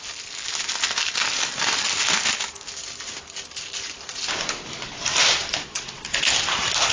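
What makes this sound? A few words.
plastic wrapping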